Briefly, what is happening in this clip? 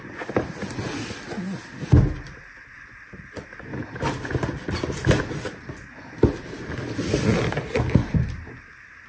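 Cardboard box being handled and opened.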